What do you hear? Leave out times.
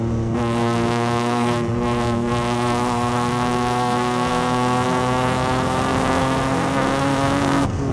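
1995 BMW M3's straight-six at racing speed, heard right at the tip of its 2.5-inch Bimmerworld race exhaust.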